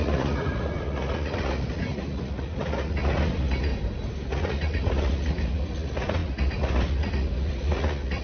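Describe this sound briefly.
Freight cars of a mixed freight train rolling past: a steady rumble of steel wheels on rail, with repeated clickety-clack from the wheels.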